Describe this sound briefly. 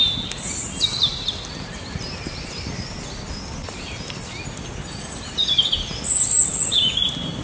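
Songbirds singing a dawn chorus.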